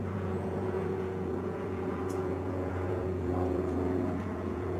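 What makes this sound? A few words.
engine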